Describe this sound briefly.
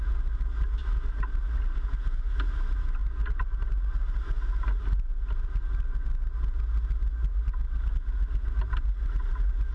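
Sportfishing boat's engines running steadily, a constant low rumble, with water churning at the stern.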